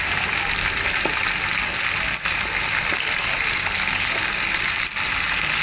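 Fish deep-frying in hot oil in an aluminium karahi: a steady sizzle with fine crackling pops, cut off for an instant about two and five seconds in.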